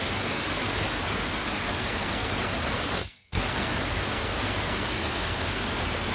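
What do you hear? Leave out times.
Cordless Makita-branded impact wrench hammering continuously on a bolt tightened to 700 Nm, unable to break it loose.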